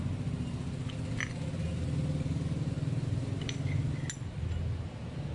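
A few light metallic clinks as the grass cutter gearbox's blade-holder cup and small steel parts are handled and set down on a tile floor, over a steady low hum.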